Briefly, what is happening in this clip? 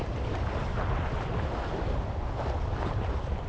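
Choppy sea water washing and splashing against a rock breakwater, with wind buffeting the microphone in a steady low rumble.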